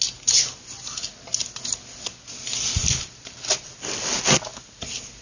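Small toys being handled against a plastic toy-truck carrier case: scattered light clicks and taps, with two louder knocks, about two and a half seconds in and about four seconds in.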